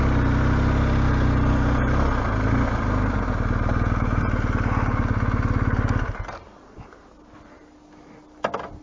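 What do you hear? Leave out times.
Motorcycle engine running steadily at low speed as the bike rolls slowly over cobblestones, heard from the rider's position.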